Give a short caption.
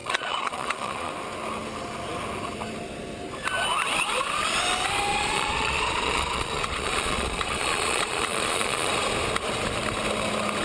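Brushless electric motor and drivetrain of a Traxxas E-Revo RC truck on a 4S LiPo whining, rising and falling in pitch with the throttle, over tyre noise on grass, gravel and asphalt and wind on the truck-mounted camera.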